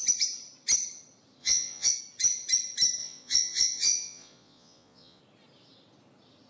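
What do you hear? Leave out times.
Lovebirds calling in rapid runs of high-pitched chirps, bursts of several quick calls with brief lulls between them.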